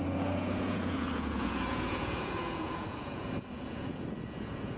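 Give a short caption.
City bus running in street traffic: a 2006 New Flyer D40LFR with a Cummins ISM diesel engine and Voith automatic transmission.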